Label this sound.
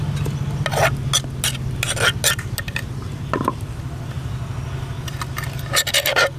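pouring water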